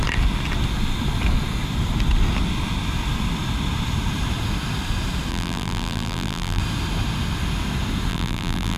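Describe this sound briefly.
Steady rushing of whitewater rapids and a waterfall close by, heavy in the low end.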